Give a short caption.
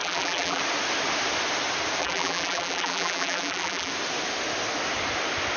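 Torrential monsoon rain drumming steadily on corrugated metal roofing, with water streaming off the roof edges.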